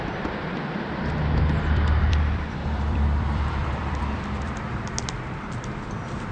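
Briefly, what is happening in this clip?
A car passing on a nearby street.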